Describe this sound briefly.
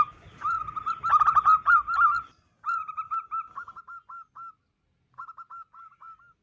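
Female zebra dove cooing: phrase after phrase of quick, rolling staccato notes.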